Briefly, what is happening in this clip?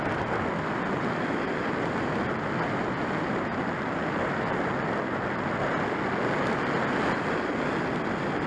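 Loud, steady rush of very heavy wind buffeting the microphone of a camera riding on an RC glider in flight.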